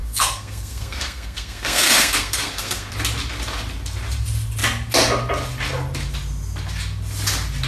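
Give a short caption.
Green masking tape being pulled off the roll in short, irregular rasping rips and pressed down over newspaper masking paper, with paper crinkling. A low steady hum sits underneath.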